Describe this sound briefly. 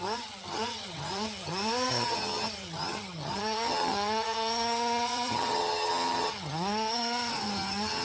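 Petrol chainsaw cutting through a thick hardwood log.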